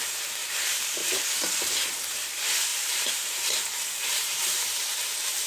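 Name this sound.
frying food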